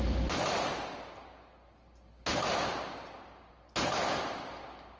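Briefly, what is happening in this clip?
Pistol shots on an indoor range, more than a dozen in all.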